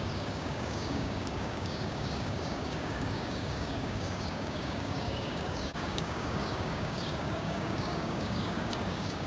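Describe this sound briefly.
Rain falling steadily: an even hiss with frequent short, high ticks scattered through it.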